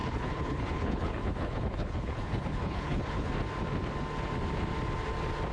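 Motorboat running at speed: engine and water rush under heavy wind noise on the microphone, with a steady high whine.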